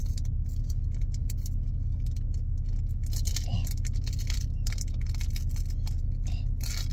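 Foil wrapper of a Pokémon card booster pack crinkling and rustling in quick, irregular bursts as fingers pick and tug at a pack that resists opening, over a steady low hum.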